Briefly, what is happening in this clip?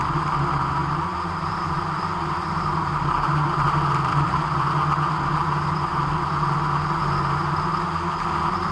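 A drone's electric motors and propellers running in flight.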